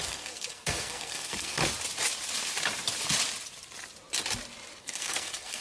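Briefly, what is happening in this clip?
Dry leaves and twigs crackling and snapping in quick, irregular bursts as forest saplings and branches are grasped and pulled, with a few quieter spells in between.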